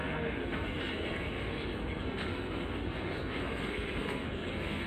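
A ship's machinery running: a loud, steady, deep rumble with a hiss above it that never lets up.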